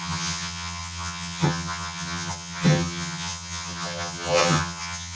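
Hot oil sizzling steadily in a wok as chicken pieces fry, with two sharp knocks from the spatula against the pan, the louder one about two and a half seconds in.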